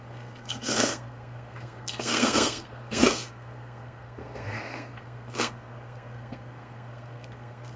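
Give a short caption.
A person slurping sauce-coated instant noodles in a series of separate pulls.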